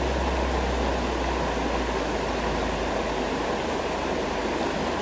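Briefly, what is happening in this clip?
Steady rushing of a shallow river running over rocks, with a low rumble underneath that swells and fades.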